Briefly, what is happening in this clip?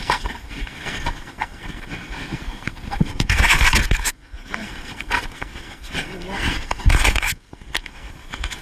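Rustling and handling noise on the microphone as a caught fish is brought up and handled.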